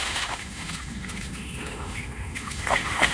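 A dog splashing as it runs through a shallow creek. The splashes come at the start, ease off into a quieter stretch in the middle, and pick up again near the end.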